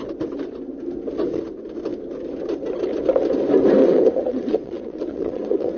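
Off-road 4x4 driving slowly over a rough dirt track: a low, steady engine drone with frequent knocks and rattles from the bumps, growing louder about halfway through.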